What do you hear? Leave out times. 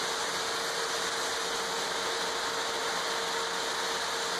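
Steady, loud industrial plant noise: a broad rushing sound with a constant hum running under it, unchanging throughout.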